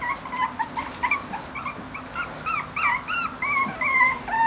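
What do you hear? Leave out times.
Bolonka Zwetna puppies whimpering and squealing.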